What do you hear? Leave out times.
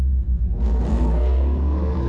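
Torqstorm-supercharged LS V8 of a Pontiac G8 GT heard from inside the cabin.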